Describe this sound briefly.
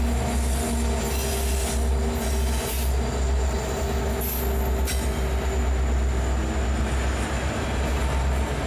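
A diesel locomotive's air horn finishes a grade-crossing signal.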